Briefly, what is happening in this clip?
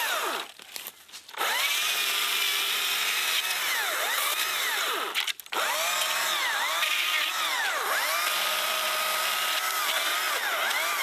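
Battery electric chainsaw cutting through branches and a small log: a high whine whose pitch sags each time the chain bites into the wood and climbs back as it frees. It stops briefly several times between cuts.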